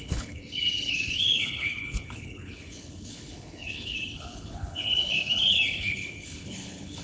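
White-rumped shama (murai batu) singing bursts of clear, quick phrases, once about a second in and again from about four to six seconds in.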